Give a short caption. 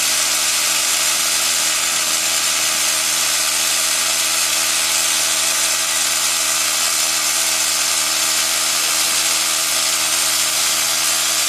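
Drillcom hydraulic drifter (top-hammer rock drill) on a drill rig, drilling rock: a loud, steady, unbroken mechanical din with no pauses.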